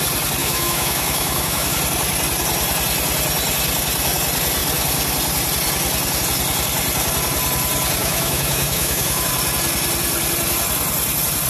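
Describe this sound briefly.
Engine-driven homemade bandsaw mill running steadily as its blade rips through a teak log.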